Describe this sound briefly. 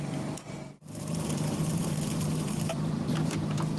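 Steady motor hum at a constant pitch from running workshop machinery.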